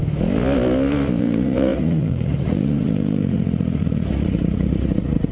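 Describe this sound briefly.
Kawasaki KX250F four-stroke single-cylinder dirt bike engine revving up and falling back over and over as the bike accelerates, shifts and slows around a motocross track, with a few sharp knocks from the bike over the bumps.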